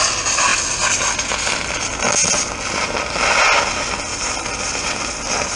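Electric welding arc striking and running as a bead is laid: a steady crackling hiss that starts suddenly, with a louder surge about two seconds in.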